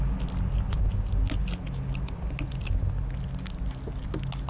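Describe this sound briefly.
Serrated knife sawing and prying through the bony collar of a tautog (blackfish), with scattered crunches and sharp cracks as the bone gives way, over a low steady hum.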